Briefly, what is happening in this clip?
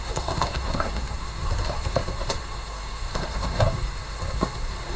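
Typing on a computer keyboard: irregular, unevenly spaced keystroke clicks.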